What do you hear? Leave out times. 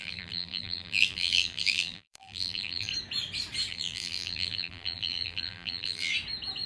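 Lovebirds chirping: many short, high chirps in quick runs, with a faint steady high tone underneath.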